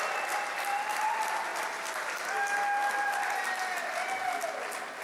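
Audience applauding, with a few held voices calling out over the clapping; the applause dies away towards the end.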